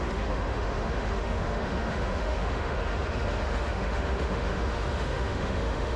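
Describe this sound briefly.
Freight train of empty container flatcars rolling past at close range: a steady rumble of steel wheels on rail, with the wheels clicking over rail joints now and then.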